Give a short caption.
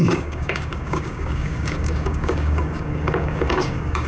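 Scattered small clicks, taps and clinks of a screwdriver and hand tools working at a push mower's metal and plastic parts, over a steady low hum.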